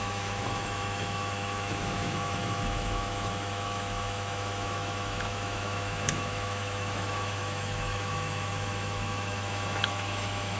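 Steady electrical mains hum over a low hiss, with two small clicks, one about five and a half seconds in and another about nine and a half seconds in.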